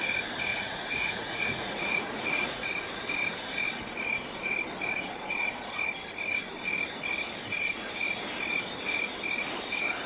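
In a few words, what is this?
cricket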